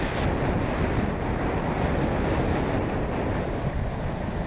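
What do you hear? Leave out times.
Steady rushing wind noise from airflow over the microphone of a paraglider's harness-mounted camera in flight.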